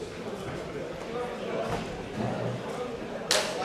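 Voices and chatter in a large hall, with one sharp strike about three and a half seconds in that rings briefly, plausibly the boxing bell signalling the start of a round.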